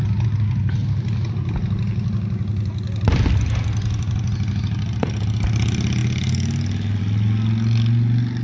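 Aerial fireworks bursting: a sharp bang a little under three and a half seconds in and another near the end, with a fainter pop between. Under them a steady low engine hum runs throughout.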